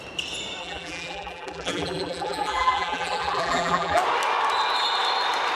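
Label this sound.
ball bouncing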